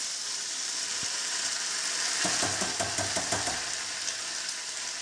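Wet ground kharkol-leaf paste poured into hot mustard oil in a frying pan, sizzling loudly with a steady hiss and spitting crackle. About two and a half seconds in, a run of quick clatters rises over the sizzle for a second or two.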